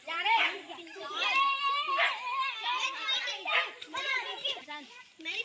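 A group of children's high voices calling and shouting over one another as they play a group game, with one long held call about one and a half seconds in.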